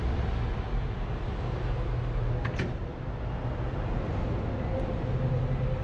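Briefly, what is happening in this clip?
Commercial microwave oven running with a steady hum over a low rumble of street traffic.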